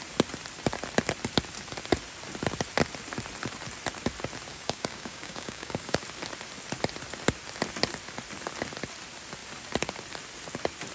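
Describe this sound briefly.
Steady rain, with many close, sharp raindrop taps landing irregularly over a constant hiss.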